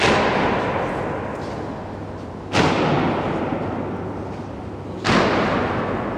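Honour guard's slow ceremonial march: the soldiers' boots stamp in unison on the stone floor about every two and a half seconds. Each stamp echoes for a long time in the large stone hall.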